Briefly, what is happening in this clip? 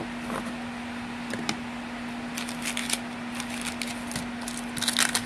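Baseball trading cards being flipped and slid against one another.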